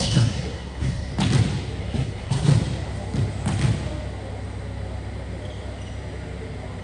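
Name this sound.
thuds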